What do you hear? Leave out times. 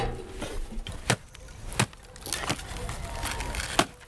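Hatchet chopping birch wood on a stump chopping block.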